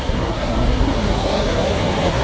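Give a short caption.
Ocean surf washing steadily onto a sand beach, with wind buffeting the microphone.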